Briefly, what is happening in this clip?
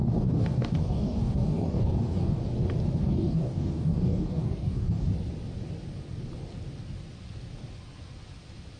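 Thunder rolling.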